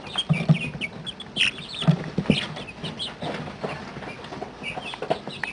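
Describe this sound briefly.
A brooder full of 30-day-old chicks peeping and chirping, a constant scatter of short calls from many birds, with sharp clicks here and there.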